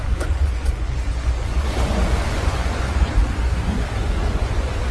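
Sea waves washing on a pebble beach, a steady rush of surf with wind rumbling on the microphone. A single sharp click comes right at the start.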